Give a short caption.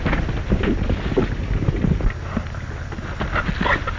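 Horses galloping, a dense rapid drumming of hoofbeats mixed with crashing brush, over an old optical soundtrack's hiss.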